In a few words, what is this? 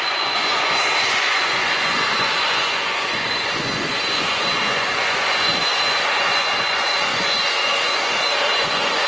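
jet engine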